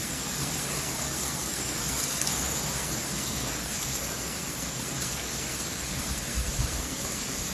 Soundscapes > Nature
Very heavy thunder and rainstorm with huge booms and rumbles.